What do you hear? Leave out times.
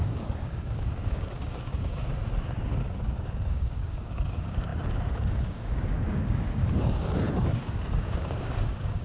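Wind rushing and buffeting over the microphone of a skier's camera during a fast descent, mixed with the hiss and scrape of skis on packed snow that swells with each turn.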